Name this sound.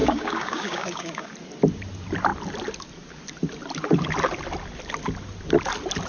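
kayak paddle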